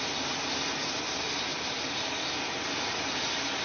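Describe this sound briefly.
AH-64D Apache helicopters' twin turboshaft engines running steadily at ground idle, a loud even rush with a high turbine whine held on one pitch.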